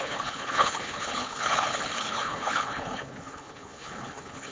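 Splashing and sloshing of water and mud as elephants walk at the edge of a puddle, with a few small clicks. It is louder for about the first three seconds, then fainter.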